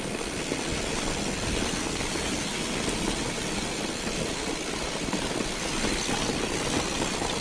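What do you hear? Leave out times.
Mountain bike rolling down a packed-snow track: a steady rushing rumble of tyre noise on the snow mixed with wind on the handlebar camera's microphone.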